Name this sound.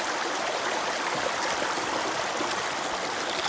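river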